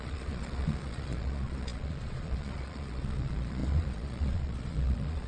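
Suzuki Jimny JB43 crawling over a rocky creek bed, heard from inside the cabin: a steady low rumble of the 1.3-litre engine and tyres working over stones, with a few light knocks.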